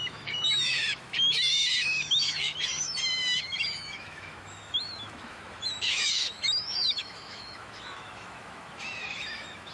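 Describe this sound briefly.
A flock of Canada geese and gulls calling in short, high-pitched squawks and squeals.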